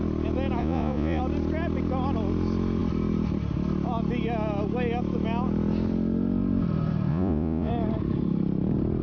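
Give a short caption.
Yamaha WR250R's single-cylinder four-stroke engine running under load on a rocky climb, its revs rising and falling as the throttle is worked.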